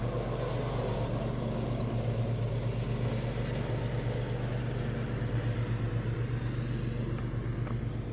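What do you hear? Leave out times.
A motor running steadily: a loud, low, even drone.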